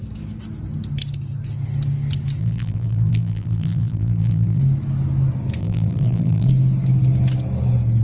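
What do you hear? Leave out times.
Electrical tape being unrolled and wrapped around a car's wiring harness: scattered clicks and crackles from the roll and the wires being handled.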